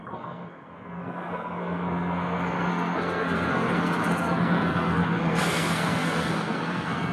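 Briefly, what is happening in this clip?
Northern passenger multiple-unit train passing close by.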